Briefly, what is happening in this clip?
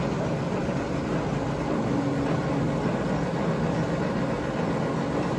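Plastic recycling extruder and strand pelletizer running: a steady motor hum with machinery noise.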